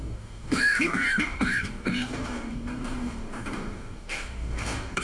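A voice performer coughs and wheezes as a worn-out heating vent struggling to keep up. About half a second in comes a run of hacking coughs, then a long drawn-out wheeze, with a few short sputters near the end.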